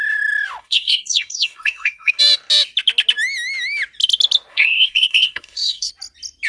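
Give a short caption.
Jalak hybrid, a cross of Nias hill myna and Asian pied starling (jalak suren), singing a fast, varied run of whistles, rising and falling glides and harsh chattering notes, in phrases with short pauses between them.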